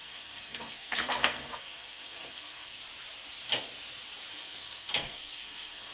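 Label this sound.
ice in pot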